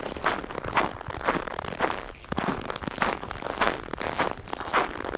ул. Лесная, Сергиев Посад, Московская обл., Россия - Winter walk
Several people walking on the winter path in the forest. It's frosty, temperature is about -19C. Nice shiny day.
Recorded with Zoom H2n (MS mode).
17 January 2021, 12:25